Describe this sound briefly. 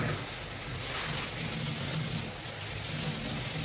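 A steel pot of vinegar pickling brine heating on a lit gas burner, hissing steadily as it nears the boil.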